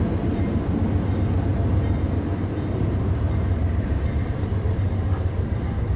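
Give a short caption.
Amtrak passenger train, led by a P42DC diesel locomotive, running past: a steady rumble of wheels on rail with a low diesel drone, gradually fading as it moves away.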